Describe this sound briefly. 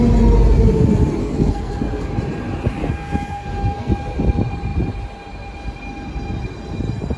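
Electric DSB S-train moving along the line and fading away. A whine from its drive slides slowly down in pitch over scattered rail clicks.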